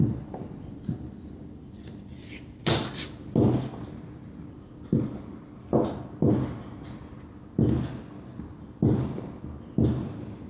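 A plastic rolling pin rolling fondant thin on a silicone mat on a table, with repeated dull knocks about once a second at an uneven pace as the pin and hands work the fondant.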